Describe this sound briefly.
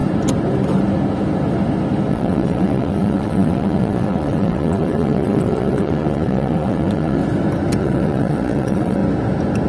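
Steady drone inside a bus cabin: a constant engine hum with road and ventilation noise, and a few faint clicks.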